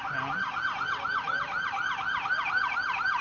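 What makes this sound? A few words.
police siren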